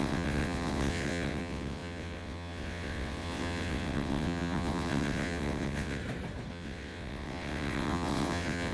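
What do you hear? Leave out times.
Freight locomotive horn blowing a chord.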